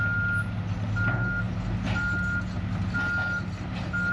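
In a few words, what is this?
back-up alarm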